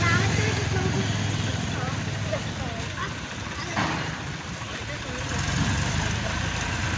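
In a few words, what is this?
tractor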